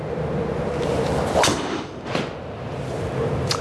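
A golf driver swung and striking the ball: a rising swish ends in a sharp crack at impact about one and a half seconds in. A second, softer knock follows about two-thirds of a second later. A steady room hum runs underneath.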